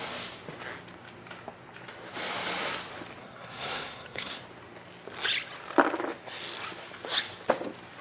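Rustling and handling noise with a few sharp knocks, the loudest about six seconds in; no power-tool motor is heard.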